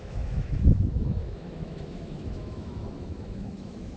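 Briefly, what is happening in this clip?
Wind buffeting the microphone outdoors.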